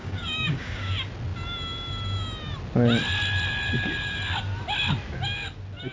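A mobile phone's small speaker playing recorded animal calls: a few short high squawks, a long held call that falls off at its end, then a louder long held call, then more short squawks near the end.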